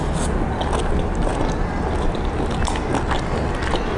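Close-up chewing of a pan-fried dumpling: wet mouth sounds with irregular clicks and smacks.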